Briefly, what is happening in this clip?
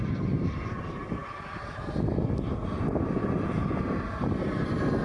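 JetCat Titan model turbine engine on a radio-controlled jet, running at flight power as the jet flies passes, with a steady rumble under a whine.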